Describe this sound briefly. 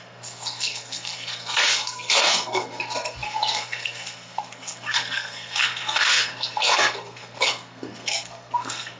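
Foil trading card pack wrappers being crinkled and torn open, with cards handled and stacked.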